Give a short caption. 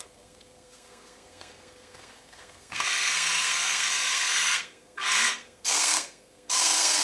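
Electric drive motors of a 1/14 Amewi 22501 RC excavator whirring as the arm and grapple move: a few faint clicks.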